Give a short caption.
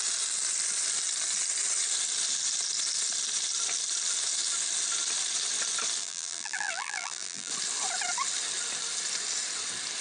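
Marinated chicken deep-frying in hot oil in a pan, with a loud, even sizzle that starts suddenly as the pieces go in and slowly eases off.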